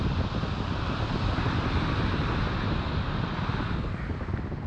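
Wind rushing and buffeting over an action camera's microphone from the airflow of a tandem paraglider in flight, easing a little near the end.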